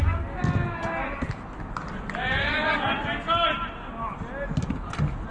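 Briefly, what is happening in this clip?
Footballers shouting to each other across a small-sided pitch, with sharp thuds of the ball being struck.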